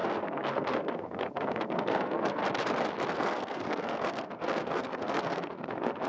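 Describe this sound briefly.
Wind blowing across the camera microphone: a steady rushing noise that rises and falls.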